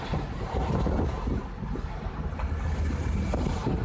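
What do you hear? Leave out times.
Car driving at road speed, heard from inside the cabin: a steady low rumble of engine, tyres and wind noise.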